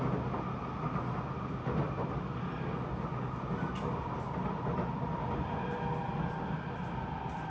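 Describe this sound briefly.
Kawasaki C751B metro train running at speed between stations, heard from inside the passenger car.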